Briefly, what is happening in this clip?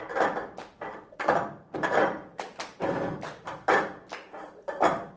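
A group beating out a quick percussive rhythm with hands on a table and clapping.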